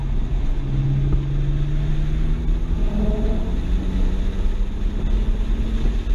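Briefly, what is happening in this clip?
BMW 335i's N54 twin-turbo inline-six heard from inside the cabin under hard track driving.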